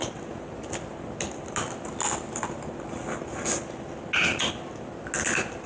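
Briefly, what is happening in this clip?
Close-up eating sounds.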